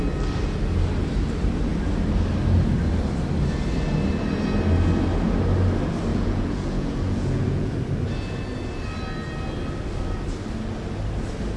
Iglesia Matriz, Montevideo, Uruguay - cinco campanadas
It´s almost five o´clock. Silence in the big hall. Small noises inside the cathedral and then peal of bells.
24 March